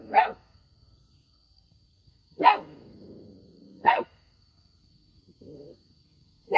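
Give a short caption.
A dog barking: a quick run of about five barks.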